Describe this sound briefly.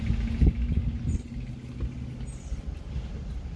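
Steady low rumble of a car idling, heard from inside the cabin, with faint chewing of a crispy fried chicken tender.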